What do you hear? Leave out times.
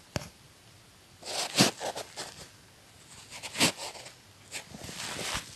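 Pencil scratching on paper in short strokes as small circles are sketched, with a few light taps.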